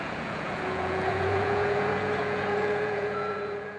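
A fire engine's engine running at the scene: a low hum with a steady whine that comes in about a second in and climbs slightly, over a background of street noise. It fades near the end.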